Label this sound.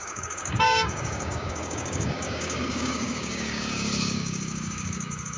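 truck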